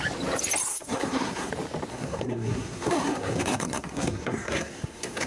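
A light aircraft's removed engine cowling being carried and set down: a run of irregular scrapes, knocks and rubbing sounds, with a sharp hissy scrape about half a second in.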